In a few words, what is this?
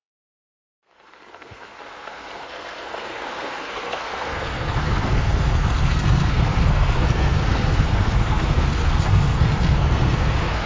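running water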